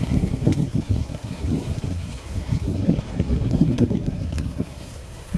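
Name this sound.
wind noise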